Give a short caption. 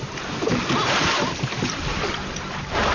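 Beach ambience: people's voices chattering in the background over small waves washing at the water's edge.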